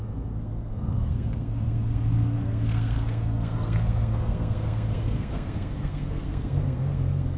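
Low, steady drone of a motor vehicle's engine, swelling about a second in and easing off near the end, with a brief high cry at the very start.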